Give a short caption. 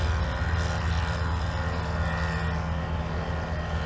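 A Rans S-6ES Coyote II ultralight flies low past with its engine running steadily; the pitch bends as it goes by and the sound eases off somewhat.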